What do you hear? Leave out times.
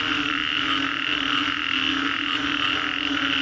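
Chorus of many frogs calling together after a rainstorm. A dense mass of rapid pulsing high calls sits over a steady lower calling note, without a break.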